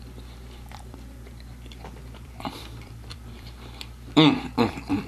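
Close-up chewing of a fried chicken nugget, soft wet clicks and crunches from the mouth. About four seconds in, a loud wavering closed-mouth hum from the eater.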